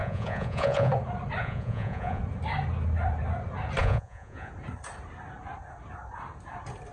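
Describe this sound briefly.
Clicks and plastic rattling from hands working a loudspeaker loose and lifting it out of an old Panasonic CRT television's plastic cabinet.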